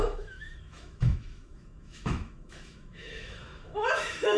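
Dull thuds of blows on a person's chest and body: one at the start, a louder one about a second in, and another about a second after that. A short burst of voice follows near the end.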